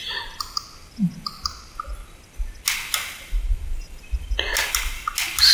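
Computer mouse clicks: two about two and a half seconds in, then several in quick succession near the end, as objects are picked on screen.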